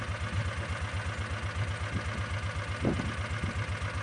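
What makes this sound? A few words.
car engine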